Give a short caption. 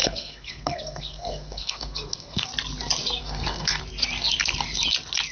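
Close-miked chewing of pork belly and rice.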